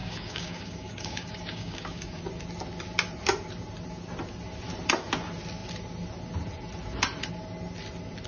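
Baking paper crinkling as it is folded around fish, with several sharp clicks of a hand stapler as the parcel's edge is stapled shut. A steady low hum runs underneath.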